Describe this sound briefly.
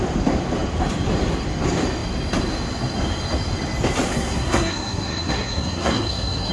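New York City subway train rolling along the platform, its wheels clicking over the rail joints and squealing.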